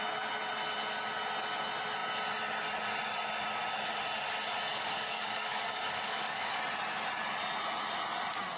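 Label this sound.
heat gun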